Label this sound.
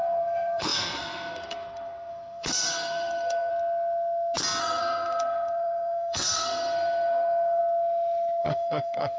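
revolver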